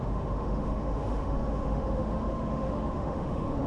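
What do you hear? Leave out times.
MAN NL 263 low-floor city bus under way: its diesel engine and drivetrain running steadily, with a faint high whine that rises and falls.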